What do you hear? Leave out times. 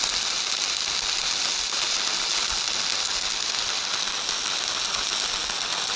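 Stick (MMA) welding arc on steel plate.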